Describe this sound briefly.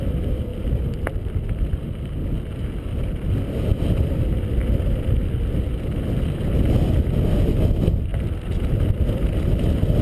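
Mountain bike tyres rolling over a gravel trail, with wind buffeting the GoPro HD camera's microphone, heard as a steady low, muffled rumble.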